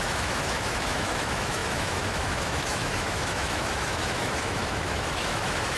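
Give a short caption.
Steady, even background hiss of an outdoor field recording.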